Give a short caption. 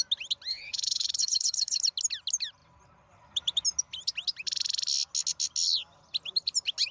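Wild-caught European goldfinch singing: fast twittering runs of rapid high notes and trills, in about five long bursts separated by short pauses.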